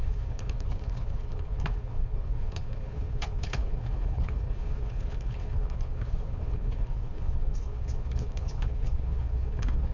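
Scattered small clicks and ticks of a Phillips screwdriver turning out the tiny screws that hold a laptop screen's hinge rails, over a steady low hum.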